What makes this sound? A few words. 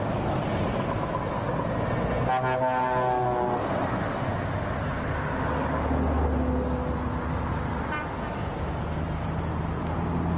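truck horn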